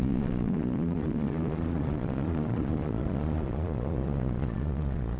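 Motorcycle riding at speed: a steady engine drone mixed with wind rush, dulling slightly near the end.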